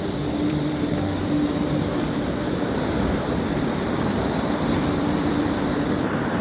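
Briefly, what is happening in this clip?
Steady, loud noise of a shared bicycle being ridden along a rough city road, with street traffic around it.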